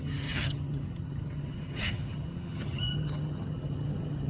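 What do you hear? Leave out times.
Cats eating off a tiled floor: small clicks and rustles from chewing and shuffling over a steady low rumble.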